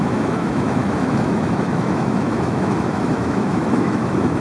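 Loud, steady rush of white water churning below a river weir.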